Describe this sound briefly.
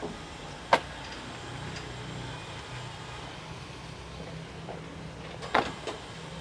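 An engine idling steadily with a low hum, broken by a few sharp clanks.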